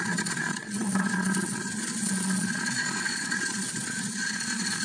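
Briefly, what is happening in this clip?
A lathe turning tool cutting into a spinning wood-and-resin bowl as it is shaped.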